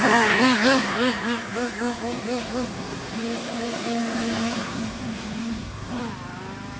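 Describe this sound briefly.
Traxxas Nitro Slash RC truck's small two-stroke nitro engine buzzing while it is driven, its pitch wobbling up and down with the throttle.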